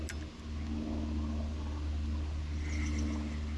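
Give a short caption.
A steady low engine hum.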